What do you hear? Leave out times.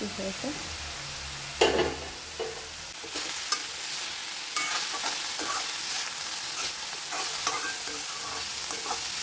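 Chopped leafy greens sizzling in hot oil in an aluminium kadai while a metal spoon stirs and scrapes them.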